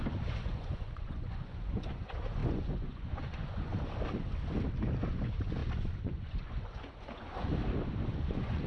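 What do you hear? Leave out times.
Wind buffeting the microphone with a steady low rumble, over waves splashing against the side of a small fishing boat at sea.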